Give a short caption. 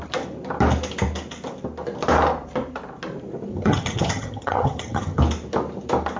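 Foosball table in play.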